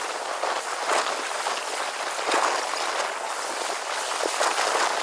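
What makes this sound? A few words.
footsteps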